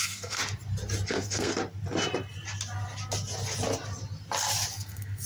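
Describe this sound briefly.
A metal spoon clinking and tapping against a glass mixing bowl of flour in irregular knocks, over a steady low hum.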